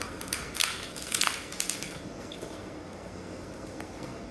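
Close crunching and crackling bites as a bundle of tube-shaped seafood is bitten and chewed. There are several sharp crunches in about the first two seconds, then only a few small clicks.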